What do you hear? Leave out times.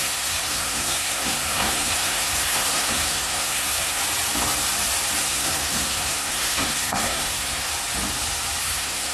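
Chopped onion, tomato, green chilli, garlic, ginger and herbs sizzling in hot oil while being stirred, with two sharp knocks along the way.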